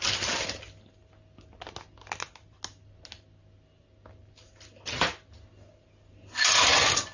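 Plastic bag of frozen peas crinkling, then a few light clicks, then frozen peas tipped from a bowl rattle into a stainless steel pot, the loudest sound, lasting under a second near the end.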